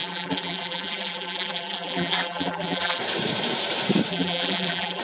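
Vehicle engine idling steadily, with a few short knocks standing out, the loudest about two seconds in and just after three and a half seconds in.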